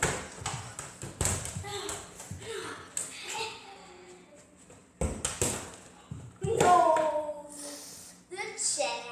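Children yelling and squealing during a rough ball game, with thuds and scuffling. There are sharp thuds near the start and about five seconds in, and the loudest yell comes about seven seconds in.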